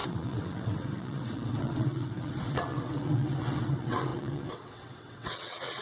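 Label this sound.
sizzling milk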